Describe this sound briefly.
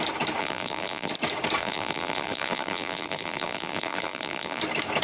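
Wilesco D430 Lokomobile live steam model engine running, its cylinder and flywheels making a fast, even mechanical beat.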